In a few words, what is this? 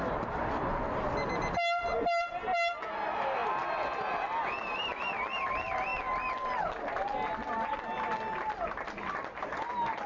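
siren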